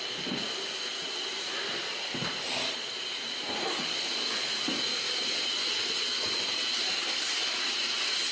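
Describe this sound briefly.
Milwaukee M18 drum drain machine running a 7/8-inch cable down a clogged floor drain: a steady high motor whine with scattered clicks and rattles from the spinning cable.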